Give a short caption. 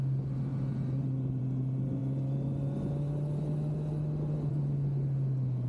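Kawasaki Z900's inline-four engine riding through bends, its note falling as the throttle closes and climbing again as it pulls, several times over.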